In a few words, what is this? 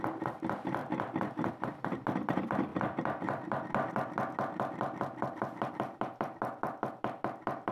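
oil pastel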